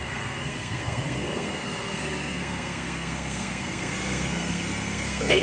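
A steady low rumble and hum with a faint high whine, slowly getting a little louder.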